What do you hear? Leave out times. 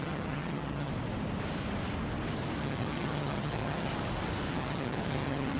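Snowmobile engine running at trail speed under a steady rush of wind on the microphone, its pitch drifting gently up and down.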